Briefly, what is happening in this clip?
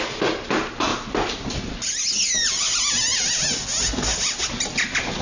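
Puppies' claws clicking and skittering on a tiled floor in quick irregular taps as they scramble about.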